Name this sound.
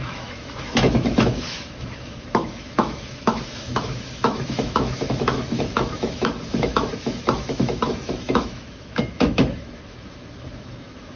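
wok stirring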